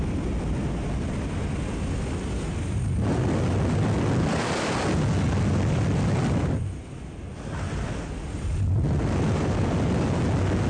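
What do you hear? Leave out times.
Loud rushing wind blasting over a skydiving camera's microphone at altitude.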